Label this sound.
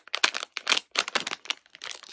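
snack wrapper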